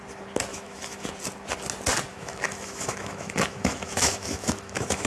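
Small cardboard box being opened by hand: irregular rustling, scraping and sharp crackles as the cardboard flaps and seam are pulled apart.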